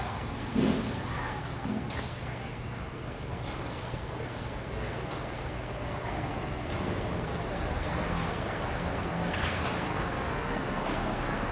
Ln., Wuhua St., Sanchong Dist., New Taipei City - In the alley
In the alley
Rode NT4+Zoom H4n
New Taipei City, Taiwan, 15 March